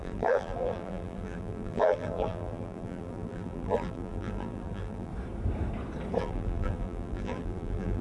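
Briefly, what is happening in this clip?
A large dog barking in pairs.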